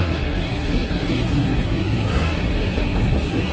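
CSX mixed freight train's cars rolling past, a steady noise of steel wheels running on the rails.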